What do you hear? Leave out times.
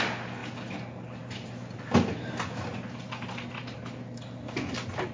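A few scattered knocks and bumps.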